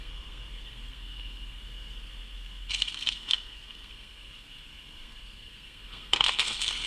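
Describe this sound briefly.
Loose beads clattering and clinking against each other and the plastic box as fingers rummage through them. It comes in four short spells.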